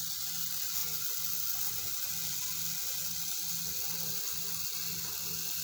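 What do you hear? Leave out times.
Homemade pressure spray bottle, made from a plastic soda bottle, hissing steadily as its nozzle sprays a continuous fine jet of water.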